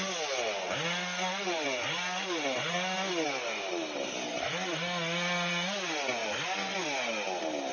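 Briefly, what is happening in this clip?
Chainsaw cutting wood, its engine revving up and down over and over as the chain bites and eases off.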